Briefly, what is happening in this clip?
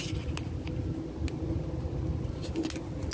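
Round vinyl sticker and its paper backing handled and picked at by fingers, giving scattered small clicks, crackles and scrapes, with a few longer rustles as the backing is worked loose. A steady low rumble runs underneath.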